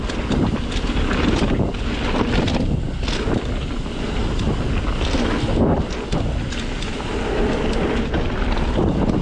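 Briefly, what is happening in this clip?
Wind buffeting the microphone of a camera on a mountain bike descending a dirt singletrack, with tyre noise and frequent knocks and rattles from the bike over bumps.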